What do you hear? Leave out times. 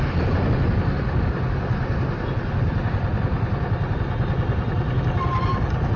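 Steady low rumble of wind buffeting an action camera's built-in microphone on a moving two-wheeler, mixed with road and traffic noise.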